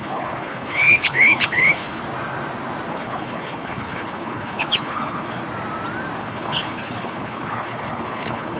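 Common myna calling: three short, loud, rising whistled notes mixed with clicks about half a second in, followed by a few faint chirps.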